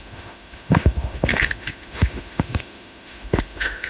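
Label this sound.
toy motor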